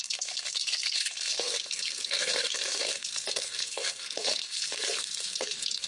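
Garlic cloves sizzling and crackling in hot oil in an aluminium pan. From about one and a half seconds in, a metal spoon stirs them with several sharp knocks against the pan.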